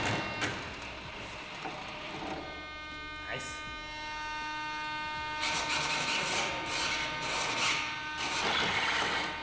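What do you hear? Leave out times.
Servos in a giant RC C-17 model's wings and tail buzzing and whining as the control surfaces are worked from the transmitter.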